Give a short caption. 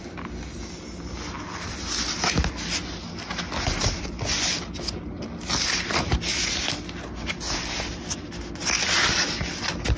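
Paper pages of a book rustling and flicking as they are turned by hand, a string of irregular short crinkles and ticks.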